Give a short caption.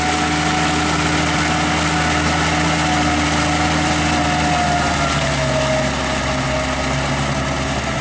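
Diesel engine of a Yanmar tractor on steel cage wheels running under load as it churns through paddy mud.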